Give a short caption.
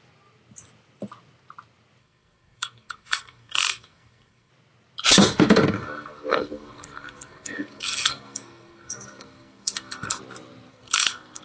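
Rock Leone and Dark Wolf Beyblade metal spinning tops clashing in a plastic stadium.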